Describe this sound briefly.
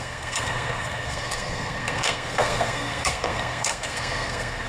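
Irregular clicks, taps and knocks of hands working on a Dell Inspiron 1750 laptop's plastic base and handling the machine, with a few louder clatters, over a steady low hum.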